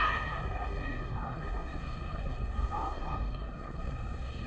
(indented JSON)
{
  "title": "Poznan, Sobieskiego housing complex - among the high apartment blocks",
  "date": "2019-08-11 21:27:00",
  "description": "(binaural recording) quiet summer evening ambience among the high apartment buildings (13 floors) of Sobieskiego housing complex. a group of cheerful teenagers approaching and passing right by the mics. then talking loudly on a nearby playground. ((roland r-07 + luhd PM-01 bins)",
  "latitude": "52.47",
  "longitude": "16.91",
  "altitude": "103",
  "timezone": "Europe/Warsaw"
}